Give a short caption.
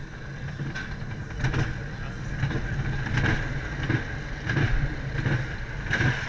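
Maurer Wild Mouse coaster car rolling along its steel track.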